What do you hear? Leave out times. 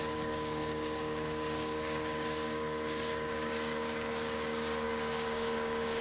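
Small outboard motor on an inflatable boat running steadily at cruising speed, its pitch unchanging, with the rush of water and spray along the hull.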